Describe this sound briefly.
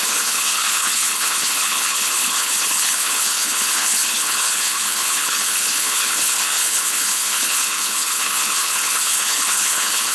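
Hose-fed paint spray gun hissing steadily as it sprays, without a break.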